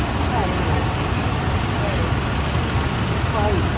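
Steady low rumble of idling vehicles on the street, with faint distant voices talking now and then.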